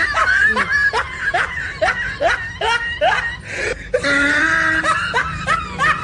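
High-pitched laughter: a quick run of short rising 'ha's, about three a second, which cuts off suddenly at the end.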